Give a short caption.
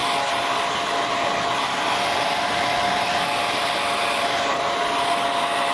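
Handheld hair dryer running steadily on a wet puppy's fur, its fan noise carrying a steady whine.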